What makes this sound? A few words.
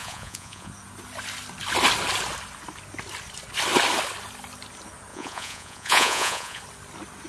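water splash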